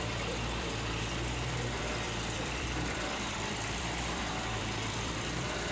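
A diesel engine running steadily at idle.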